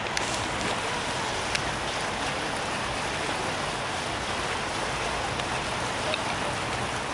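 Steady rushing noise of the flood-swollen Seine's fast current, with a low traffic rumble underneath.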